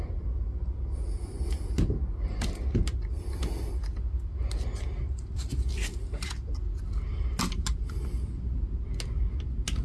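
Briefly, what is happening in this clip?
Small clicks, taps and light scrapes of hand work on a cordless-tool battery pack and its circuit board, with a few sharper clicks.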